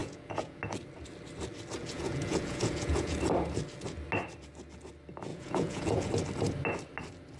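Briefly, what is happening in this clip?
Stone pestle pounding and grinding garlic and whole spices in a volcanic-stone molcajete: sharp stone-on-stone knocks and scraping in runs, with a few short pauses.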